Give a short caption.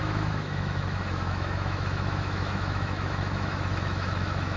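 Massey Ferguson 6499 tractor's six-cylinder diesel engine running, heard from inside the cab. Its engine speed steps up and down several times.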